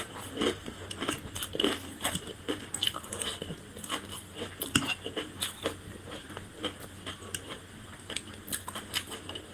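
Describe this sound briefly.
Close-miked eating sounds.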